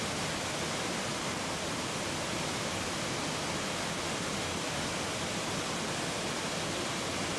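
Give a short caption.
Waterfall pouring into its plunge pool.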